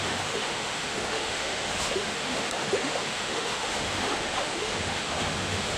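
Ngongotahā Stream water running steadily and faintly, with two brief faint clicks about three seconds in.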